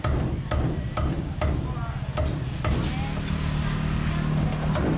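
A cleaver chopping fish on a wooden chopping block: sharp knocks about two a second, then a pause of about two seconds and one more chop near the end. A steady low hum can be heard during the pause.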